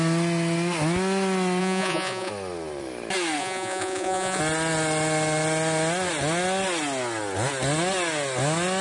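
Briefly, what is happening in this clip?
STIHL MS 382 two-stroke chainsaw cutting through the branches of a felled tree, its engine revving up to full throttle and dropping back over and over.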